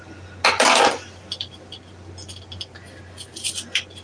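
A paper towel rustling loudly about a second in, then faint clicks and scratching as fingers, wrapped in the paper towel, work at the cap of an unopened plastic spice jar.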